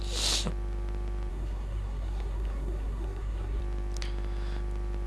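Steady electrical mains hum with a buzz of evenly spaced overtones, at a constant level. A short hiss of noise comes about half a second in, and a faint click comes around four seconds.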